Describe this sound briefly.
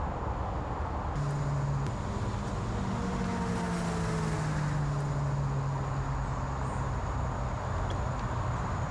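Steady rushing noise of wind on the microphone and bicycle tyres rolling over a rough concrete path.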